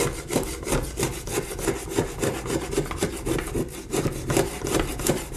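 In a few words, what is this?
woodworking hand tool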